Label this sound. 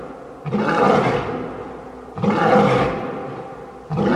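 lion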